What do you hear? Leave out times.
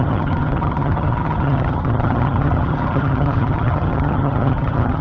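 Heng Long Tiger II radio-controlled tank driving on pavement: its metal tracks clatter over the ground along with the engine noise from its sound unit. The sound is loud and steady.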